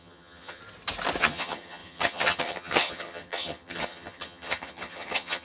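A plastic or foil packet of ice-cream mix being handled and opened, with irregular crinkling and clicking starting about half a second in.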